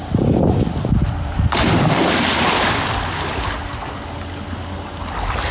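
A boy jumping into a swimming pool: a sudden loud splash about one and a half seconds in, then the water churning and settling.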